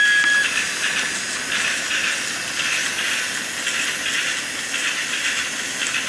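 Battery-powered BRIO toy train running on its track: a small electric motor and gears whirring, with the wheels rattling and clicking over the track joints. A steady whine at the start cuts off with a click about half a second in.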